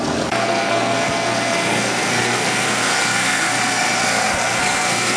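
Refrigerant recovery machine running steadily, a loud mechanical hum with a faint steady whine, pulling MP39 refrigerant out of a refrigeration system into a recovery tank. The sound changes abruptly about half a second in.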